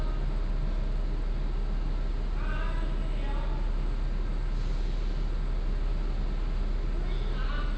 嘉義客運北港站, Beigang Township, Yunlin County - At the bus terminal
At the bus terminal, Old bus terminal, lunar New Year
Binaural recordings, Sony PCM D100+ Soundman OKM II